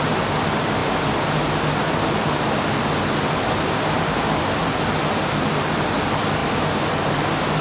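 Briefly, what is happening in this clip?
Steady whir of a roomful of fans: dozens of GPU mining rigs' cooling fans and the box fans set in front of them, all running together, with a steady low hum underneath.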